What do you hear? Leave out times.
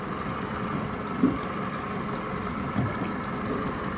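Steady drone of the car ferry Daini Kannon's engines heard across the water, with a few brief low thumps.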